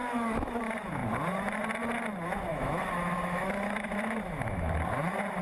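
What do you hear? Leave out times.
Small engine of a radio-controlled speedboat running at speed, heard from on board.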